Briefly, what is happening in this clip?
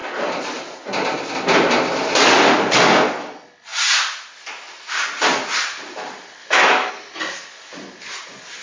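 Sheet-steel replacement wheel arch panel being handled and pushed into place against a VW Bay Window camper's body, giving a series of irregular sharp clanks and knocks with rattling and scraping between them.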